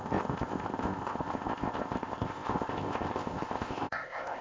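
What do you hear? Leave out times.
A horse's hooves clip-clopping in rapid strikes as it is ridden at speed.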